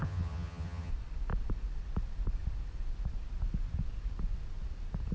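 Outdoor ambience: a steady low rumble with short, irregular faint clicks and ticks scattered throughout.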